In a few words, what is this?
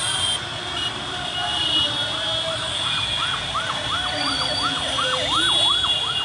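siren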